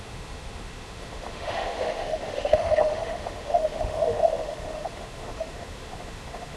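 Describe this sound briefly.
River water heard from under the surface through a camera's waterproof housing.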